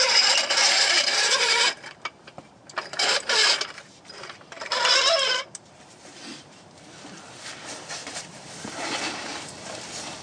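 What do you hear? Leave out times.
Steel floor jack being rolled and pushed across concrete into place under the car's rear frame rail.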